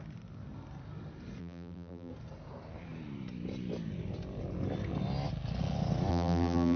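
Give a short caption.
Motocross dirt bikes riding on a dirt track: an engine revving as it pulls away and fading.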